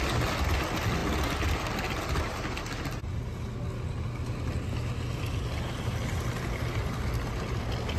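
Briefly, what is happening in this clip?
LEGO model trains running on plastic track.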